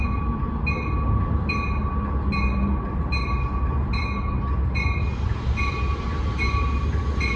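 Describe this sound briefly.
Amtrak Keystone Service push-pull train approaching slowly at restricted speed, cab car first.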